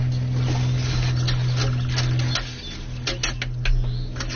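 Oil dipstick of a Yamaha 1.8L four-stroke jet ski engine being worked in and out of its tube to check the oil level: a string of short sharp clicks and clinks over a steady low hum.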